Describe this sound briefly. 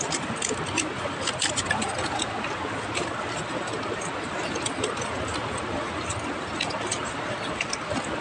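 Small twig campfire crackling as it is tended by hand: faint, irregular sharp clicks and snaps over a low steady hiss.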